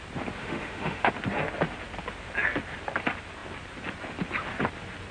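Horses' hooves clopping irregularly on a dirt road as riders come in at a walk, over the steady hiss of an old film soundtrack.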